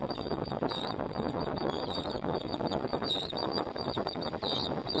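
A flock of royal terns calling without a break, many short high calls a second overlapping, over a steady rushing noise.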